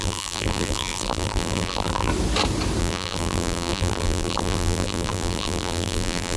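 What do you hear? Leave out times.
A person biting and chewing a crunchy thick-cut French fry dipped in ranch.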